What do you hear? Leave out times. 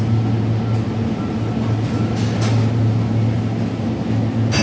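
Steady low electrical hum of a convenience store's appliances.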